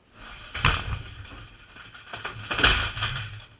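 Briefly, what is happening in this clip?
A desk chair and a computer desk tipping over and crashing to the floor.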